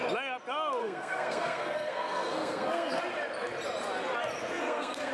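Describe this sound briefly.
Basketball dribbling on a hardwood gym floor, with sneakers squeaking now and then and the steady chatter of spectators echoing around the hall.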